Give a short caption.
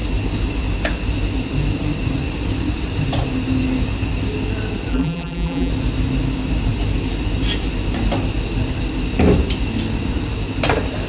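Kitchen handling sounds of a spoon and glassware.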